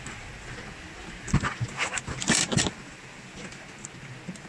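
Hands handling a bag woven from plastic packing strap while fitting a rivet into its rim. There is a cluster of short clicks and rustles from about one and a half to three seconds in, then a few faint ticks.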